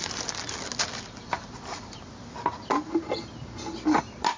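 Handling of a new plastic gravity-feed sandblast gun: a fading rustle of its plastic bag, then scattered sharp clicks and knocks of the plastic hopper and parts, the loudest near the end.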